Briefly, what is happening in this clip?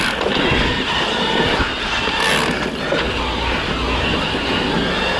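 E-mountain bike riding along a dirt trail: tyres rolling over the ground with a steady rough rumble and wind buffeting the microphone. The bike rattles sharply over bumps now and then, several times.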